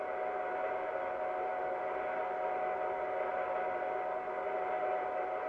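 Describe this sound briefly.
Steady mechanical whir and hum of a running film projector, unchanging, with a few fixed tones over an even rattle-like hiss.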